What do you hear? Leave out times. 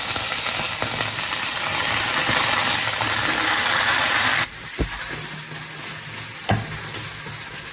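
Chicken pieces sizzling in hot oil in a cast-iron skillet as they brown.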